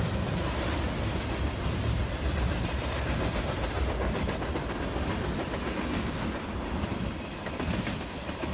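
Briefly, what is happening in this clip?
BNSF manifest freight train passing at track speed.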